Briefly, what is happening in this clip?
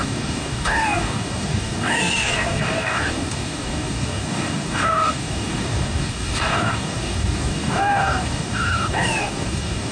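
Newborn kittens, under two days old, mewing.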